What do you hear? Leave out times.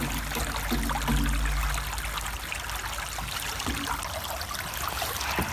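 Shallow stream trickling and babbling over stones, with many small splashes and clicks of water.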